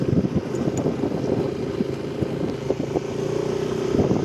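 Motorcycle engine running steadily while riding along a road, with wind rumbling on the microphone.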